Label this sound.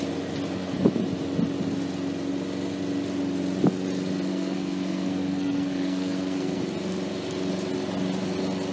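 lawn mower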